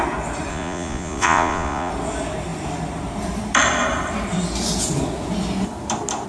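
Three sharp drum hits played through a Samsung phone's small speaker by the Virtual Drummer app in its Japanese taiko drum mode, each ringing briefly and sounding thin and tinny; the second comes about a second and a half after the first, the third about two seconds later.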